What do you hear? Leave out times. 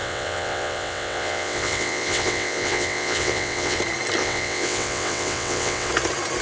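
KitchenAid stand mixer motor running steadily with a light ticking, mixing stiff sugar cookie dough as the added flour is worked in.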